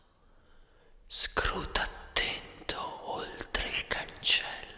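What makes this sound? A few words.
whispering voice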